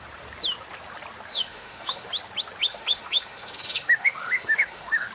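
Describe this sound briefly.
White-rumped shama singing: three bursts of rapid, varied whistles, chirps and quick runs of notes, with short pauses between them.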